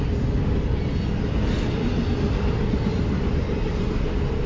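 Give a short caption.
Double-stack intermodal well cars rolling past: a steady, loud run of steel wheels on the rails.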